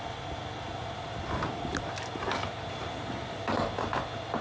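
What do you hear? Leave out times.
Scattered knocks, clicks and thumps of handling as a small Samsung LCD TV is lifted, moved and set upright on a wooden workbench and its cables are handled.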